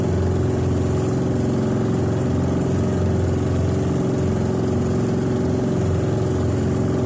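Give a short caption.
Small outrigger fishing boat's gasoline engine running steadily at cruising speed, a constant drone with one strong unchanging tone, over the hiss of water splashing off the hull.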